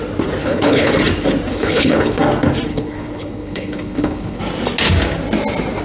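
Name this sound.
handling noise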